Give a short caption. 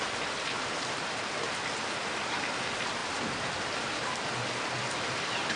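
Heavy rain falling steadily, an even dense hiss with individual drops ticking now and then.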